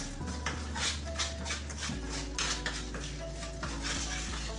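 Steel spoon stirring melting jaggery in a frying pan, scraping and clicking against the pan again and again, with one sharper knock about halfway through.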